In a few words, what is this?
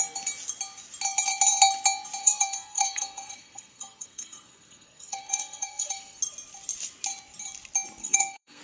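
cowbell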